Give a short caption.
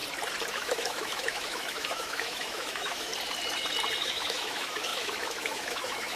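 Shallow rocky stream running over small cascades, a steady rush of water. A few short, faint bird calls come and go through it.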